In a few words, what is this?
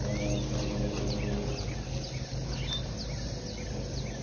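birds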